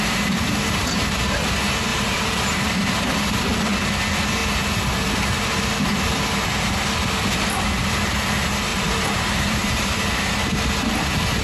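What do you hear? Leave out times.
Heavy truck's diesel engine running steadily at idle, with a faint steady whine above the engine note and an occasional click.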